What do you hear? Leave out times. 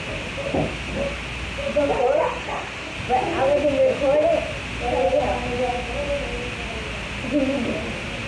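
A girl's voice making wordless, effortful murmurs and hums in bursts while she climbs a step ladder.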